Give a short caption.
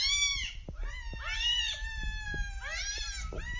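A cat meowing over and over, about a dozen high calls that rise and fall, the later ones longer and flatter, over a low steady hum.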